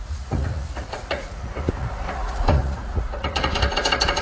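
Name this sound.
power tool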